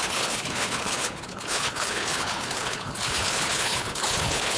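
Aluminium foil crinkling and rustling under gloved hands, with a few short pauses.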